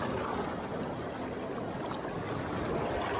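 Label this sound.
waves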